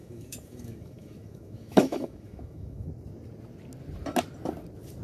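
Rocks clacking together as they are set by hand into a hearth for a cooking fire: a few sharp knocks, the loudest about one and a half seconds in, two more around four seconds in.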